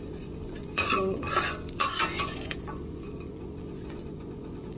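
A spoon clinking and scraping against a stainless steel pot as fried gundruk, dried fermented greens, is scooped out onto a plate. There are a few sharp clinks between about one and two seconds in, then only a faint steady background.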